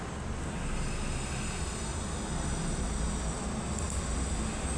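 Steady background noise with no speech: an even low rumble with a hiss above it.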